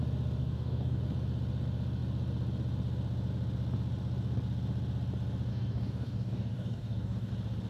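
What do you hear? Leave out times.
Touring motorcycle engine running steadily at cruising speed, heard from the rider's seat as a constant low drone.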